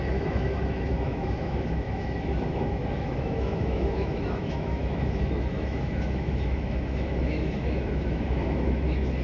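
Delhi Metro train running: a steady low rumble with a thin, even whine above it.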